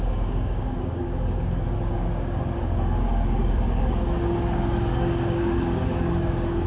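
TransPennine Express diesel multiple unit's underfloor engines running with a steady drone and low rumble beside the platform.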